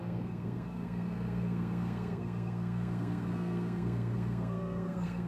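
Carrier heat pump unit running, its compressor and fan making a steady low hum.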